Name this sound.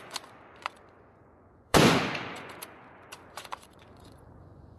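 rifle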